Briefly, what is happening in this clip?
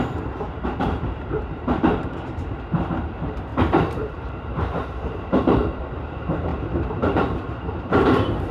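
Electric commuter train running along the track, heard from inside the front car.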